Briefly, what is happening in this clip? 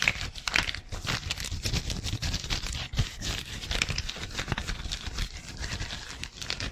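Fast, rough rubbing and rustling of disposable gloves on hands moving right at a foam-covered microphone: the gloved hands rub together and slide along the forearm.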